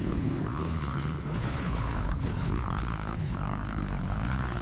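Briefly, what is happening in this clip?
Several off-road dirt bike engines revving hard, one close behind another, their pitch rising and falling with the throttle.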